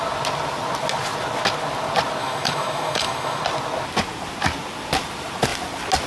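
Hand hoe chopping into dry, clumpy soil in a steady rhythm, about two sharp strikes a second.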